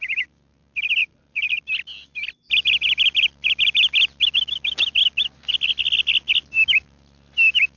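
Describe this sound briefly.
Newly hatched songbird nestlings begging in a ground nest: high chirps in quick runs, broken by short pauses and single chirps.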